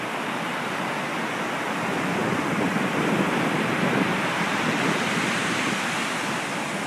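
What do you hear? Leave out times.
Ocean surf breaking and washing up a sandy beach.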